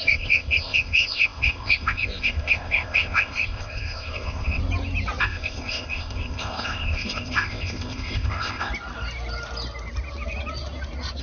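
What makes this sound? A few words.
guineafowl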